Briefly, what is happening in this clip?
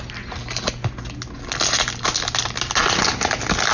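Foil wrapper of a baseball-card pack crinkling as the pack is torn open and handled.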